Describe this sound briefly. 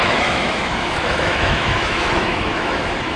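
A passing vehicle.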